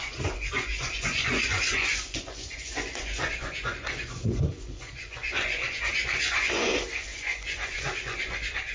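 French bulldog puppy panting, with many small clicks and rustles as it moves about on the tile floor and in its toy basket, and a couple of soft thumps.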